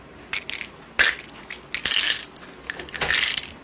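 Plastic pill bottles handled on a table: a sharp click about a second in, then tablets rattling in a bottle in two short shakes.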